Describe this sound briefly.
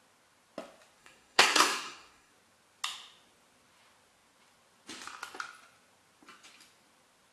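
Model railway houses being crushed underfoot by heavy rubber boots: a series of sharp cracks and crunches as the walls and roofs break and the debris is ground against the board.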